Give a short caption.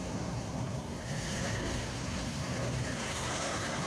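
Small waves washing up on a sandy beach.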